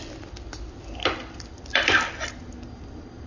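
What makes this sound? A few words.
spoon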